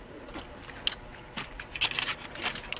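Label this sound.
crab shell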